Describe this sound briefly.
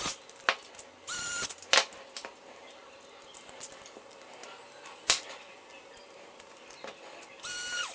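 Small-parts assembly: ball-joint rod ends being screwed onto a 3D-printed RC suspension arm.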